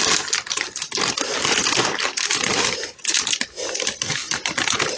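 Plastic packaging crinkling and rustling, with many quick irregular crackles, as a plastic model kit's sprues are unpacked by hand.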